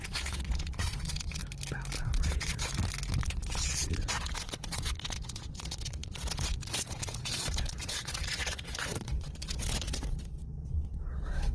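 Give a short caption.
Foil Pokémon booster pack wrapper being torn open and crinkled by hand.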